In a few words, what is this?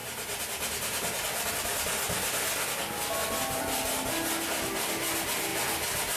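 palette knife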